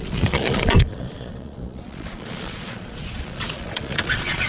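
Plastic bag of soft-plastic craw baits crinkling as it is handled, loudest about half a second in, then a few small clicks from a baitcasting reel being handled, over a steady low rumble.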